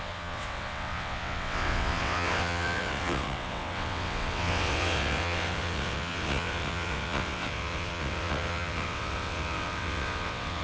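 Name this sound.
truck engine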